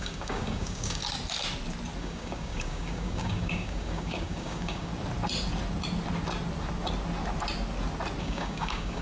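Biting and chewing a piece of Chinese dried sausage: irregular faint clicks and crunches of the mouth, with sharper bites about one and a half seconds in, around five and a half seconds, and near the end.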